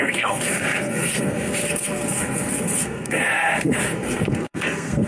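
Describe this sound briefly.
A man's short grunts and exclamations of effort as he climbs, each falling in pitch, over continuous rushing and rubbing noise on a body-worn camera's microphone.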